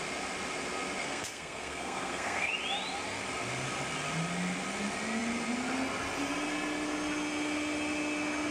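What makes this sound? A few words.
CNC router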